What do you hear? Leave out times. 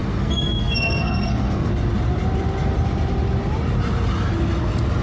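CSX freight train's cars rolling slowly past a grade crossing: a steady low rumble of wheels on rail.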